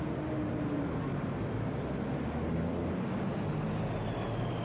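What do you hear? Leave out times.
Street traffic.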